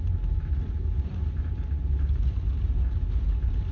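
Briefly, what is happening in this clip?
Jet airliner's landing roll heard from the cabin.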